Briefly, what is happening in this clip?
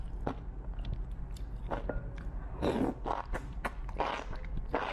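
Close-miked eating: noodles and enoki mushrooms slurped from a bowl of spicy broth and chewed, with many short wet mouth clicks and several longer slurps, over a steady low hum.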